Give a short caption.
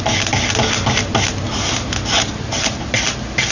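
Flat paintbrush stroking Mod Podge onto a small wooden birdhouse: a faint, quick, irregular run of scratchy brush strokes.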